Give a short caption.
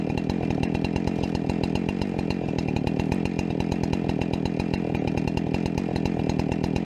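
Chainsaw idling steadily.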